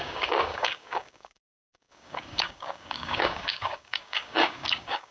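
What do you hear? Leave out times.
Crunchy chewing of a Thai-style squid salad with raw green vegetables: clusters of crisp crunches with short pauses between them.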